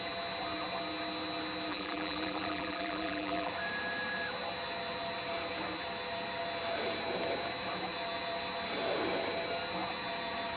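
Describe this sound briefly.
CNC-converted Myford Super 7 lathe.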